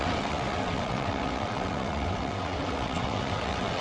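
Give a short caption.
Concrete mixer truck's diesel engine idling, a steady even running sound with a faint low hum that wavers in and out.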